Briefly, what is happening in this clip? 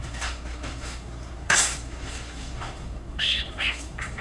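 Cardstock, clear plastic cutting plates and small metal dies being handled on a craft table: a series of short rustles and clacks.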